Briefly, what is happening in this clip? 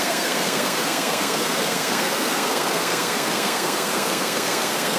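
Cascading waterfall.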